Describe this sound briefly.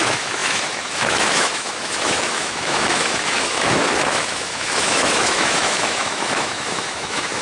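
A Kazumi New Trion tent's fly sheet rustling and flapping as it is thrown over the tent and caught by a headwind.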